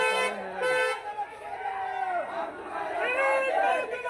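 A vehicle horn gives two short toots, then a crowd of men's voices shouts.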